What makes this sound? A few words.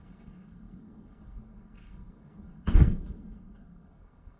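tractor repair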